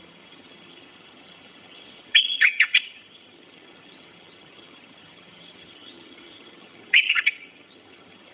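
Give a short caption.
Bulbul singing.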